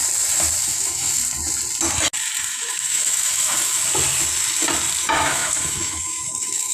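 A dosa sizzling steadily on a hot tawa while a steel spatula scrapes under it to fold it and lift it off, with a sharp scrape about one and a half seconds in and another about five seconds in.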